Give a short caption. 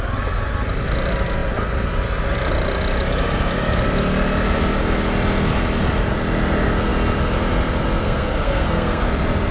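Honda CRF300 Rally's single-cylinder four-stroke engine running steadily as the motorcycle rides slowly along a dirt track.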